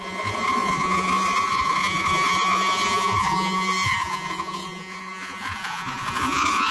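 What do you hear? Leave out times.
Cars doing donuts on asphalt: the tires squeal in a sustained, wavering screech while the engine revs up and down.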